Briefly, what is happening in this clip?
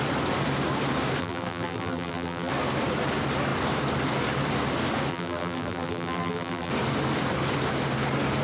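Boat motor running steadily under way, a low even hum, under a continuous rush of wind and water.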